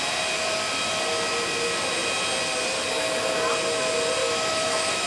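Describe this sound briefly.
Steady turbine whine over an even rushing hiss from a parked jet airliner at the stand, several high tones held without change.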